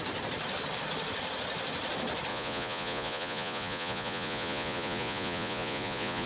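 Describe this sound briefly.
John Deere combine running with its MacDon draper header engaged and the auger drum spinning: a steady, rapid mechanical clatter over the running machine.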